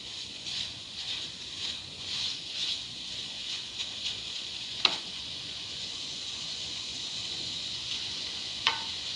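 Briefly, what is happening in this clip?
Ground coconut, tomato and green chilli paste sizzling in a hot oiled pan while a spatula stirs and scrapes it, with sharp taps of the spatula against the pan.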